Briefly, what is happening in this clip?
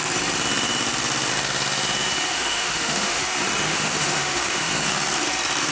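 Handheld electric mixer running steadily at high speed, its beaters whisking eggs and sugar into a foam in a glass bowl.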